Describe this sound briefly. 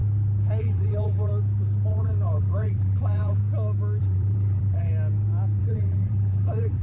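90 hp Yamaha outboard motor running at a steady speed, a constant low drone that does not change.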